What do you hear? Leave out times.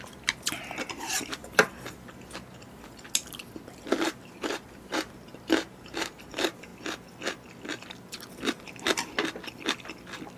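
Close-miked chewing and biting: soft beef bulgogi and crunchy cubed radish kimchi crunching between the teeth, with many short wet mouth clicks.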